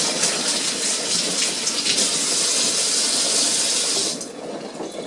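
Kitchen faucet running while hands are washed under it, then turned off about four seconds in.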